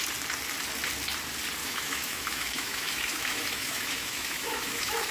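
Steady rain falling, an even dense hiss with the patter of many drops.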